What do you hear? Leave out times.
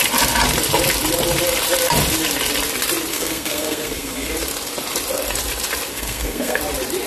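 Seasoned chicken pieces sizzling steadily in hot oil in a pot, with metal tongs clicking against the pot a few times as the pieces are lifted out.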